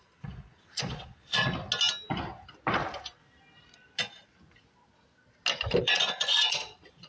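Metal spanner clicking and clinking on a motorcycle engine's oil drain bolt as the bolt is tightened back in after draining the oil. Short irregular knocks, with a louder cluster of clinks about five and a half seconds in.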